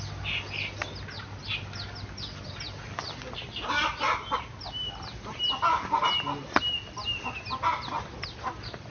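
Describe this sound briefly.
Chickens clucking faintly in several short bouts, with quick high bird chirps scattered throughout.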